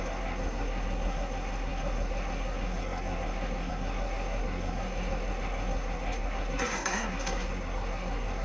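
John Deere 1025R tractor's three-cylinder diesel engine running at a steady idle, with a short rushing noise about six and a half seconds in.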